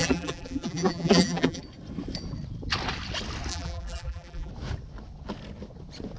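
Knocks, clicks and handling noise on a kayak while a largemouth bass is landed alongside, with a rushing burst about two and a half seconds in.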